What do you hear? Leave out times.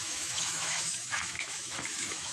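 Running water from a garden hose nozzle spraying over a pet turtle's shell and splashing into a clay basin of water: a steady rush of water being used to rinse the turtle clean.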